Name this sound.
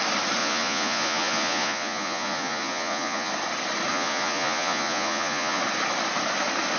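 waterfall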